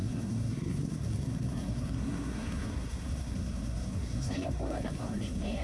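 Motor vehicle engine running with a steady low hum in slow traffic, heard from inside the vehicle. A voice talks over it near the end.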